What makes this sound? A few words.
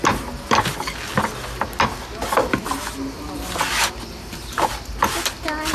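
rolling pin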